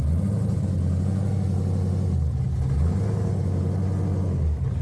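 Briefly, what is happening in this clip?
A car engine runs steadily at low revs.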